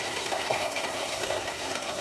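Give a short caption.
Microwave oven transformer rig on mains running steadily, a constant electrical hum and buzz with faint crackles, as it drives a fluorescent tube that is arcing under water and heating it.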